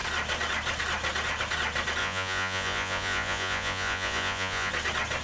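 Hino common-rail diesel truck engine idling steadily with a fine, rapid, even clatter, running on a newly fitted supply pump and injectors.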